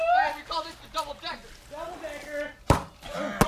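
Voices calling out, followed by two or three sharp knocks close together near the end.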